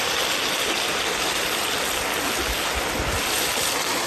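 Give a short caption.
Shallow stream running over rocks, a steady rushing.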